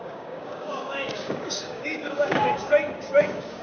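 Boxing gloves landing in a close-range exchange: a quick flurry of sharp thuds in the second half, mixed with shouting voices from ringside.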